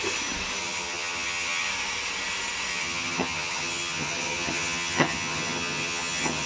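A few sharp plastic clicks as an electric plug is fitted against an extension socket, the loudest about five seconds in, over a steady background hiss.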